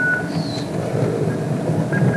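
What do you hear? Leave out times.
A safari vehicle's engine idles.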